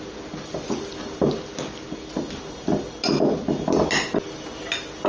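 Metal fork clinking and scraping against a glass bowl while crumbling feta cheese and mixing the filling, in irregular taps.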